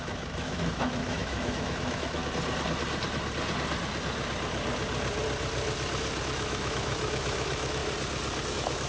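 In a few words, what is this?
tractor engine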